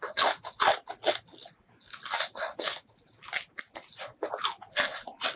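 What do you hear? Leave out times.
Close-miked chewing of a hand-eaten mouthful of white rice, spicy shredded mango salad and fried fish: a dense run of quick, irregular mouth clicks and smacks, with a few short pauses.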